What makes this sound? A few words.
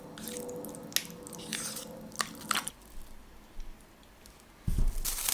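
water tap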